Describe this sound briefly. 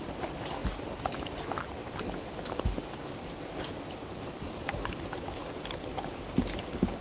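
Dogs eating from a wooden bowl.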